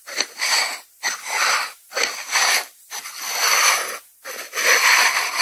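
A lidded white ceramic salt dish being turned and slid by hand on a wooden board: a series of rasping scrapes, each under a second with short pauses between, and a sharp click about one and a half seconds in.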